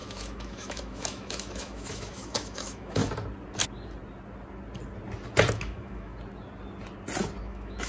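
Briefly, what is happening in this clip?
Brown paper rustling and crinkling as hands fold and press it around a cardboard box, with scattered taps and knocks from handling, over a low steady hum.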